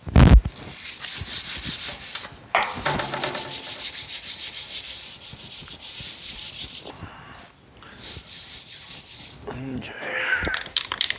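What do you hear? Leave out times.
Hand sanding on the welded steel of a tractor loader bucket: bursts of quick back-and-forth scratchy strokes with pauses between, feathering out the paint edges around the new weld ahead of painting.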